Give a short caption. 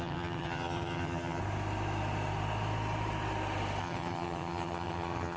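Belarus diesel tractor engine running hard under load while pulling a heavily loaded sugarcane trolley up a ramp.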